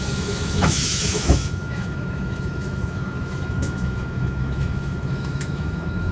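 Solaris Urbino 15 city bus heard from inside the cabin: its engine rumbles steadily under a thin steady whine. About half a second in, a sharp burst of compressed-air hiss lasts about a second, the pneumatic doors being worked as the bus sets off, with a few light clicks after it.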